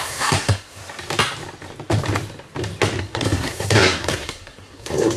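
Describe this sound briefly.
Irregular clicks, taps and scrapes of hands and small parts being handled inside the wooden cabinet of an old electrical unit during a teardown.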